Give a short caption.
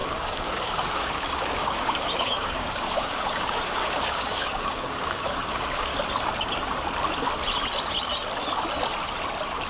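Stream of water running and trickling steadily, with short high bird chirps now and then.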